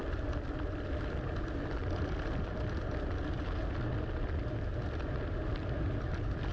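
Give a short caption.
Wind rushing over the microphone of a camera on a moving mountain bike, mixed with tyre noise on a concrete and dirt forest road.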